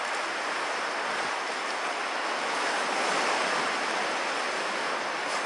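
Sea surf washing against a rocky shore, a steady rush of water that swells briefly about three seconds in.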